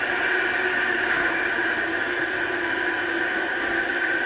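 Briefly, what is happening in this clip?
Steady running noise of a Sydney Trains electric commuter train at speed through an underground tunnel, heard inside the carriage: an even rumble with a constant higher hum over it.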